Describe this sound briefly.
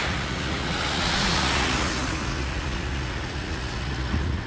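Steady low rumble of road and wind noise from a vehicle driving.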